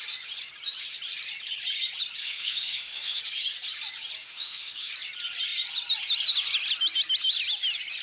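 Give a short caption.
A flock of budgerigars chattering and warbling together: many overlapping quick chirps and trills at once, unbroken throughout.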